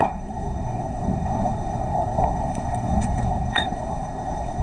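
Two short, sharp clicks about three and a half seconds apart over a faint room hiss.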